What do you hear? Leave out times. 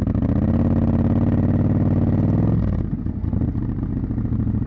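Triumph Scrambler 1200 XC's 1200 cc parallel-twin engine idling.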